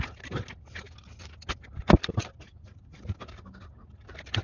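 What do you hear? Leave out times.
Irregular light clicks, taps and scrapes of metal turbo parts, rods and rubber hoses being handled as the actuators are hooked up on a 1993 Mazda RX-7 FD sequential twin-turbo assembly.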